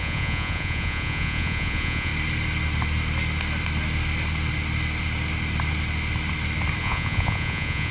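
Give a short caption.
Single-engine light aircraft's piston engine and propeller droning steadily, heard inside the cockpit.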